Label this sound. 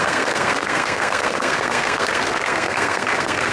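audience applause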